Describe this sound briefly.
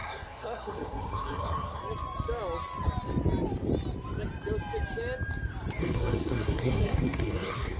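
High-pitched voices shouting and calling, in short rising and falling cries with no clear words, over a steady outdoor background.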